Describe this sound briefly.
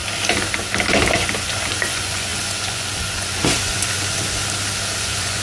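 Sliced beetroot sizzling steadily as it fries in sesame oil in a clay pot.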